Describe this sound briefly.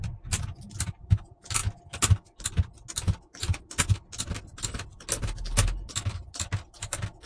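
Plastic keycaps being pulled off a mechanical keyboard's Cherry MX Brown switches with a keycap puller, one after another.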